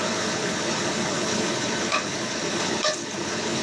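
A metal spoon scraping sour-cream sauce out of a frying pan into a clay pot, with two sharp clinks of the spoon against the pan about a second apart, past the middle. A steady hum runs underneath.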